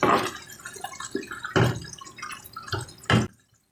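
A slotted spatula stirring fried chicken pieces through thick soy-sauce gravy in a non-stick wok: wet, sticky sloshing broken by several sharp knocks of the spatula against the pan. The strongest knocks come near the start and about three seconds in, and then the stirring stops.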